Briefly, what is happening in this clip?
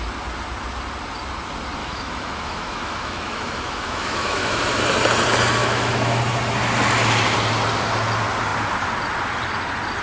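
NJ Transit push-pull commuter train pulling out of the station.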